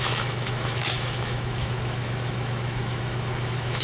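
A small fabric drawstring pouch rustling as it is handled and pulled open by hand: a couple of brief rustles in the first second, over a steady low hum.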